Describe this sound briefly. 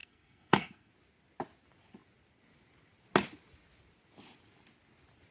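Axe chopping dry wooden stakes into firewood.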